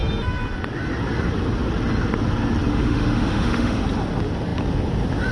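Street traffic noise on a flooded road, a steady rumble, with a vehicle horn sounding briefly at the start before it cuts off.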